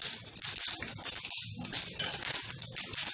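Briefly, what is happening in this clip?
Mustard seeds spluttering and popping in hot coconut oil for a tempering: a quick, irregular run of sharp crackles. A steel ladle stirring the sambar pot clinks now and then.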